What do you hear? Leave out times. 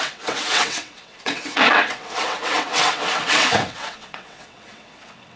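Foam packing and a cardboard box rubbing and scraping against each other as an oscilloscope is pulled out of its carton.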